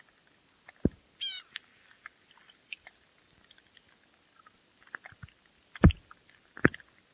Pakalniai, Lithuania, swamp underwater
hydrophone recording in the swamp. some creature's voice...
Utenos apskritis, Lietuva, 9 May 2020